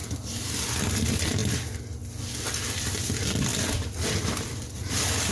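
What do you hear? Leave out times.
A sponge loaded with soap and cleaning paste is being squeezed and worked by hand. The foam crackles and squishes in irregular bursts, with a few sharp clicks.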